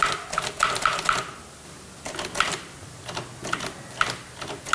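Manual typewriter keys being struck one at a time, each a sharp clack. The strikes come quickly and unevenly for the first second and a half, then pause briefly and come back slower and sparser.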